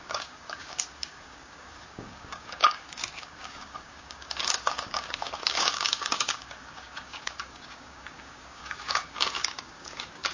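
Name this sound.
plastic bag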